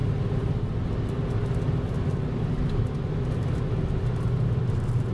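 Road and engine noise inside a car's cabin while cruising at highway speed: a steady low drone.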